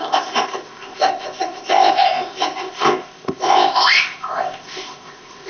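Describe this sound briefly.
Baby laughing in repeated bursts.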